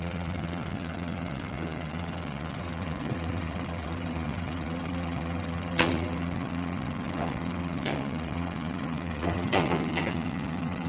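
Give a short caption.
Heavy diesel engines of an excavator and dump truck running steadily.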